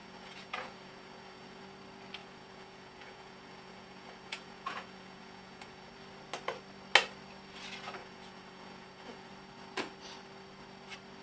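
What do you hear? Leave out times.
Curved wooden leg pieces knocking and clicking against each other and the wooden tabletop as they are fitted together by hand into an interlocking joint: irregular sharp wooden knocks, a few louder than the rest, over a steady low electrical hum.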